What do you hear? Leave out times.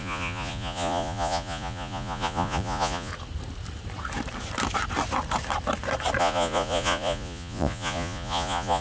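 A knife scraping and cutting along the bony back of a raw Caspian sturgeon on a wooden board, in runs of quick clicks and scrapes.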